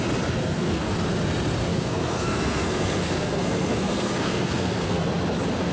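Double-stack intermodal container train rolling past: a steady rumble of steel wheels running on the rails.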